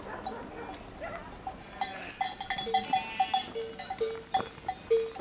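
Bells on a moving flock of sheep clanking and ringing, starting about one and a half seconds in, with sheep bleating.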